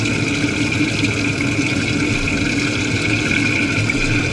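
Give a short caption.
Washing machine running through its wash, heard from inside the drum among the wet laundry: a steady machine hum with churning water, unchanging throughout.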